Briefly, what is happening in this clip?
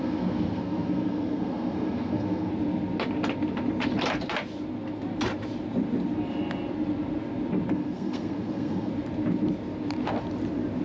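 Inside a sleeper railway carriage: the steady rumble and hum of the train running, with scattered sharp clicks and knocks.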